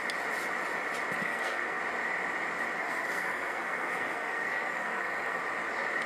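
Steady, even background noise, a constant hiss with a higher-pitched edge, with a few faint clicks.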